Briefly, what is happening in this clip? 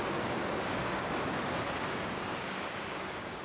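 Mediterranean Sea surf washing onto a sandy shore.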